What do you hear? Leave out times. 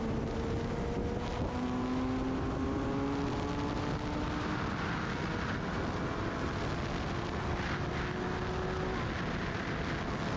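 Motorcycle riding sound dominated by heavy wind rush on the microphone, with the Kawasaki ZX-10R's inline-four engine note underneath rising slowly in pitch several times.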